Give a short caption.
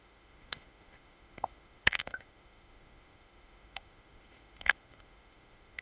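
Sparse, sharp clicks and knocks at irregular intervals.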